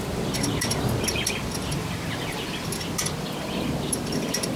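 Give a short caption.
Birds chirping, with light clicks and short scratches from metal fence wire being worked and tied to a post.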